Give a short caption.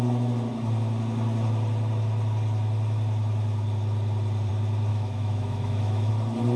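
Lamborghini Gallardo V10 running through a newly fitted aftermarket 2.75-inch X-pipe exhaust.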